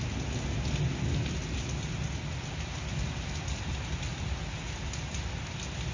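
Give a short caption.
Steady rain falling, a continuous hiss of drops.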